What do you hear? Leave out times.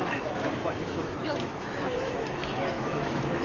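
Footsteps on wet ground with scattered faint clicks.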